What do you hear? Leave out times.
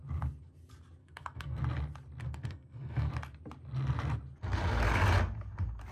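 Plastic clicks, snaps and rattles from handling a toy RC car's steering-wheel remote.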